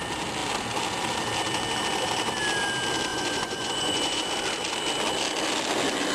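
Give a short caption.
Electric motor and propeller of an RC Beech Staggerwing biplane taxiing on asphalt.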